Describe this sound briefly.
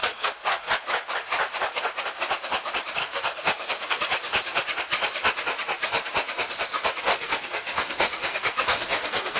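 Steam locomotive approaching under power, its rapid chuffing exhaust beats growing steadily louder.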